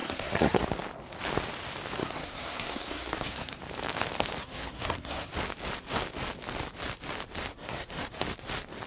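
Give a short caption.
Close-miked ASMR trigger sounds: dense crackling and rustling of an object rubbed and tapped against a binaural microphone, like ear-cleaning noise.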